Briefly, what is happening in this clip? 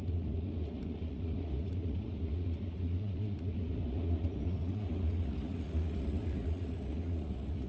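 Steady low wind rumble and road noise on a bicycle-mounted action camera's microphone during a ride.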